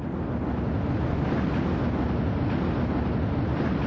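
Ariane 5 ES rocket lifting off, its Vulcain 2 main engine and two solid rocket boosters firing. It makes a loud, steady rumble that grows a little in the first half-second.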